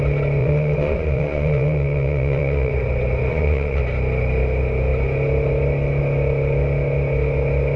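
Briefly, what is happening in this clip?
Polaris RZR side-by-side's engine running at low driving speed.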